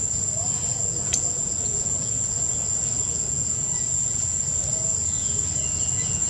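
Insects in the forest making a steady, high-pitched whine, over a low rumble.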